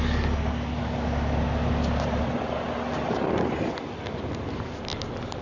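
Outdoor heat pump unit running in cooling mode, a steady low hum that drops away sharply about two seconds in.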